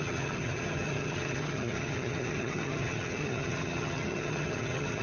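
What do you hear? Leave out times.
Steady machine-like hum and rumble, with a few faint knocks of a wooden spoon against a steel pot.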